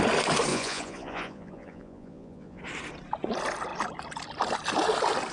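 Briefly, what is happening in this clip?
A hooked muskie thrashing at the surface beside the boat, making loud splashing in bursts.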